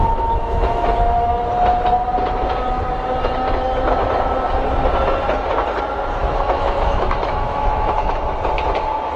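Narrow-gauge (762 mm) Hokusei Line electric train running past: a steady whine of a few tones that climbs slowly in pitch, over a low rumble, with scattered clicks of the wheels over the rails.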